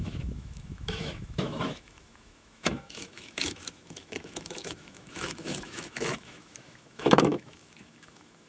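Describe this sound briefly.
Kershaw fillet knife slicing through a pink salmon and scraping along the cutting board, with irregular taps and knocks as the fish is handled.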